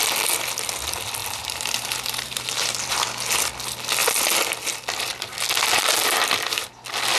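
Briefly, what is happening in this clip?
Crunchy lava rock slime with a clear base being squeezed, pressed and stretched by hand, its embedded crunchy beads crackling and crunching.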